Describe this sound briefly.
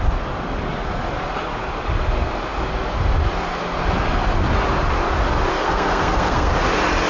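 Street ambience with a car passing along the road.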